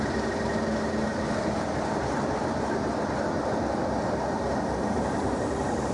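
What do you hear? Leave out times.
English Electric 12CSVT V12 diesel engine of a Class 37 locomotive running as the train runs slowly into the platform.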